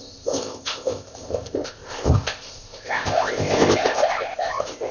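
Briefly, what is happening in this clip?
Guinea pigs squeaking in many short, quick calls while rustling through dry straw bedding.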